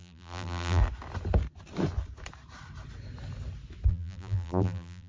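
Rustling of cloth as thick socks are pulled on and boots are handled, with several dull thumps of boots on the floor, the two loudest about three and a half and four and a half seconds in.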